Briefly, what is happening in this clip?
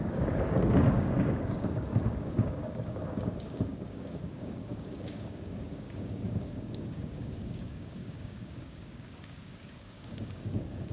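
Steady rain falling.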